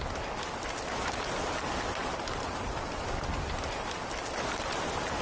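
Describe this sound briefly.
Steady rain falling: an even hiss with scattered sharp taps of individual drops.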